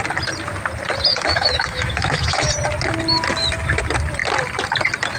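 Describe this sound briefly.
Wind rumbling on the microphone, with faint, repeated high bird calls and many scattered light clicks.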